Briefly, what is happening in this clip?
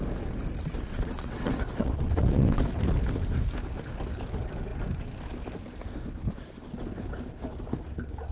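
Giant Trance 29 mountain bike riding over a trail of dry fallen leaves: tyres crunching and rustling through the leaves, with scattered clicks and knocks from the bike over the ground.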